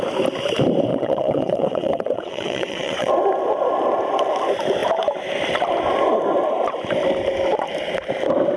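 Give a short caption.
Water heard underwater through the sealed body of a waterproof camera: a continuous muffled gurgling and sloshing, dotted with many small crackles and clicks.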